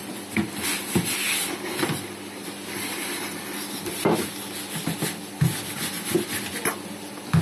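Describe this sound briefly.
Pastry dough being handled and rolled out with a wooden rolling pin on a wooden board: scattered sharp knocks and thuds of wood on wood, with soft rubbing and scraping between them.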